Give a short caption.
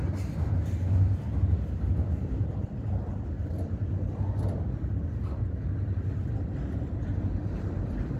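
Cars of a mixed freight train, covered hoppers and tank cars, rolling steadily past at close range: a continuous rumble of steel wheels on rail.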